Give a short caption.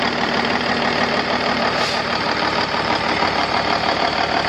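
Cummins N14 Plus six-cylinder diesel engine of a semi truck running steadily at idle with a knocking diesel clatter.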